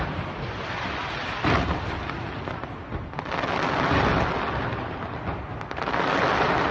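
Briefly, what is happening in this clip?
Fireworks going off.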